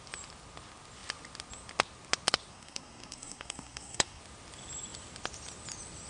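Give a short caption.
Small wood fire crackling, with irregular sharp pops and snaps. Thin, high bird calls chirp now and then.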